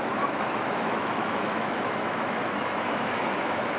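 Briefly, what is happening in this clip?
Steady, even hum of city traffic heard from afar, with no single vehicle or event standing out.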